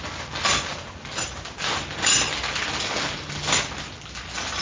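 Light, scattered metal clicks and knocks from hand tools and bike parts as bolts on an e-bike's front end are worked on, about half a dozen, the loudest a little after two seconds in.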